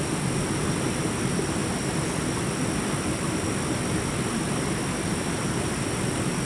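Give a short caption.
Jungle ambience recording of small rapids: a steady rush of running water under a constant high hum of insects.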